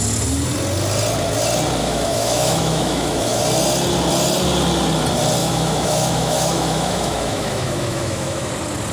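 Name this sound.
forklift engine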